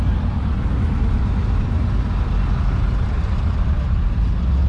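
A vehicle engine running steadily with a deep low rumble, a little heavier near the end.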